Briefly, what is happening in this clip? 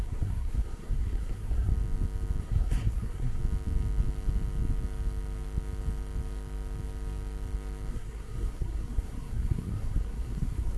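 Steady electrical hum with a loud, fluctuating low rumble, the background noise of the recording setup.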